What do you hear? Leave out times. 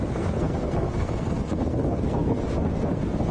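Steady road and wind noise from a car driving, with a faint steady high whine running through it.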